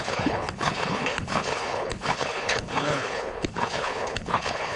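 Seven pistol shots fired one after another at an even, unhurried pace, about one every three-quarters of a second, each a single sharp crack. The pistol is a Gen 5 with a ported target barrel.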